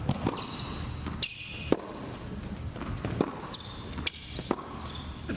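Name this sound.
tennis rally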